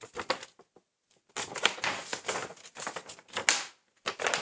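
A large paper poster rustling and crackling as it is handled and turned over, in irregular bursts that grow louder and denser about one and a half seconds in.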